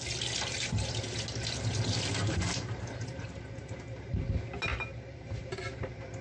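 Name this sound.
water tap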